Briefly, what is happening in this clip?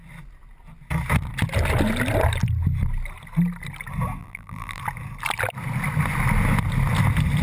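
Water rushing and spraying as a skier is towed behind a ski boat, loud in two long stretches that start and stop abruptly. Between them, a steadier, quieter drone from the boat's engine.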